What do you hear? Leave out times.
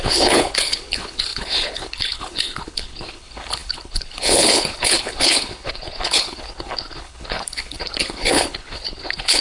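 Close-miked eating sounds: slurping and chewing of sweet potato noodles in hot and sour broth, wet mouth clicks and smacks coming in irregular bursts, a few louder slurps scattered through.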